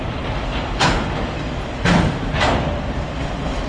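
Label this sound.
freight train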